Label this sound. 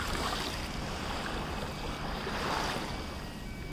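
waves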